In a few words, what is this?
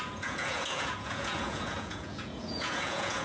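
cable machine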